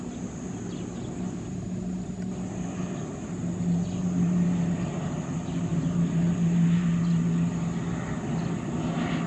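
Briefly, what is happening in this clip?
Twin-turboprop airliner on final approach to land, its engines and propellers droning with a steady low hum.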